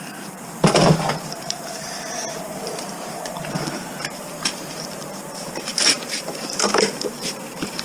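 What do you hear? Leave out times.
Scattered metal clinks and knocks of hand tools working on parts of a commercial washing machine being taken apart for scrap.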